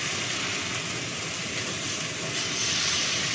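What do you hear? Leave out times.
Kitchen range hood exhaust fan running with a steady whooshing hum.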